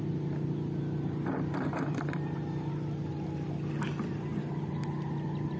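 A boat engine running with a steady drone. A quick cluster of short knocks and clicks comes about one and a half to two and a half seconds in, and one more about four seconds in.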